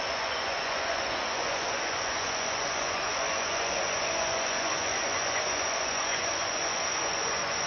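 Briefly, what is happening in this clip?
Insects such as crickets or katydids trilling: one continuous high-pitched tone.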